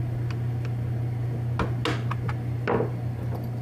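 Sharp metallic clicks and knocks of small parts being worked on an airsoft AK's receiver while the front trigger-box pin is pushed out: a few faint ticks, then three sharper clicks about two to three seconds in, the second the loudest.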